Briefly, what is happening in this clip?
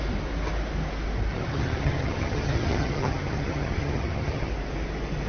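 Wind blowing across the microphone over the rush of sea water streaming past a moving cruise ship's hull.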